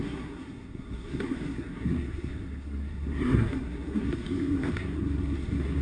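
Footsteps and rustling gear of a player walking through an empty building, with a few sharper steps or knocks. Under them runs a steady low rumble of handling and wind noise on the head-mounted camera.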